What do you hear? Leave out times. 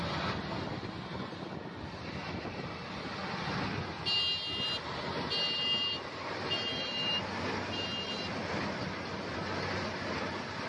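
Agriona multi-crop combine harvester running: a steady, loud diesel engine and machinery noise.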